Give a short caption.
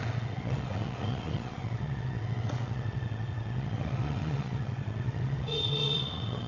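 Moto Guzzi Stelvio's 1042 cc V-twin engine running steadily with a deep rumble.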